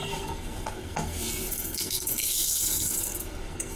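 Dry-roasted whole spices (coriander seeds, dried red chillies, cloves) poured from a steel plate into a steel mixer-grinder jar: a few clinks of steel on steel, then a rushing rattle of seeds sliding into the jar for about a second.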